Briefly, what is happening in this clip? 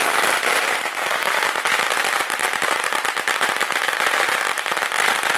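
Firecrackers exploding at close range in a rapid, unbroken crackle of loud bangs, like a long string of firecrackers going off.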